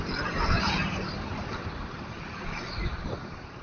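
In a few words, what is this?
motorbike traffic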